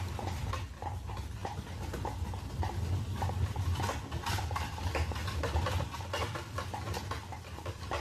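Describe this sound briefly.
Hooves of a pair of carriage horses clip-clopping along the road, over a steady low rumble of the horse-drawn carriage rolling.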